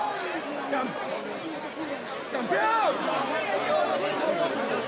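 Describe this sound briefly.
Arena crowd chatter.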